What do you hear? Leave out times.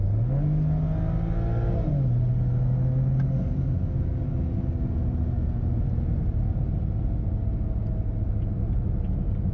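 BMW 335i's N54 twin-turbo 3.0 L straight-six accelerating hard, heard from inside the cabin. Its pitch rises through three pulls, each ending in a sudden drop at an upshift.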